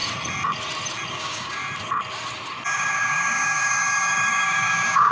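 Small electric motors and plastic gears of a remote-control toy excavator whining with a steady, high-pitched tone that steps up louder about two and a half seconds in.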